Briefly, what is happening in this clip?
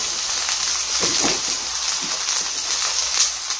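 Rib steak searing in a hot, fat-coated cast-iron skillet.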